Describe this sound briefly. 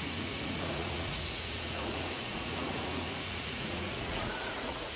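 HORKOS NS70 multi-tasking machining center running a cut, with a steady loud hiss of coolant spray and scattered short knocks.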